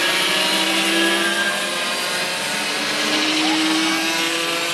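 Several racing go-kart engines running at high revs as the karts pass, their separate notes at different pitches each rising and falling slowly.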